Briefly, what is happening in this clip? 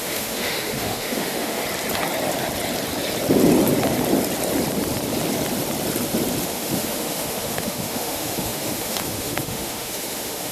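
Heavy thunderstorm rain pouring steadily.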